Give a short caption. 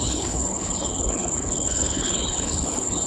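Insects droning continuously in thick vegetation, one steady high-pitched tone that holds without a break, over a low outdoor background rumble.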